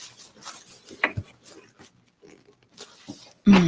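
A cardboard shipping box being opened and handled: scattered tearing and rustling of tape and cardboard, with a brief vocal sound about three and a half seconds in.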